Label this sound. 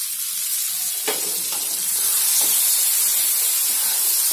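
frying food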